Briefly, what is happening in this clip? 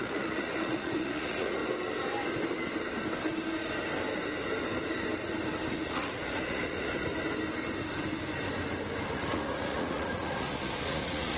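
Amtrak Downeaster passenger train sounding its multi-note horn.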